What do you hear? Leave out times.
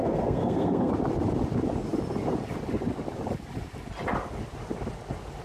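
Wind buffeting the microphone on the deck of a moving ship, coming in gusts.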